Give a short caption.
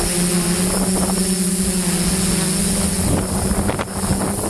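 Electric motors and propellers of an FPV model aircraft, heard from its onboard camera.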